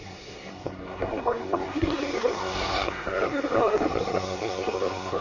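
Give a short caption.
Fades in from silence to a low rumble with creaks and wavering pitched groans of ice and water.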